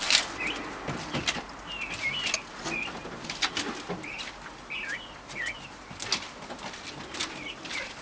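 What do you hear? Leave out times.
Young black grouse giving short, curving peeping calls now and then while they peck and move about in fresh willow branches, with many rustles and clicks of leaves and twigs.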